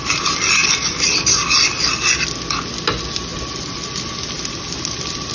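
A utensil stirring and scraping through soft scrambled eggs, with faint sizzling from the hot pan. The stirring is busiest in the first half, with a single light knock about three seconds in.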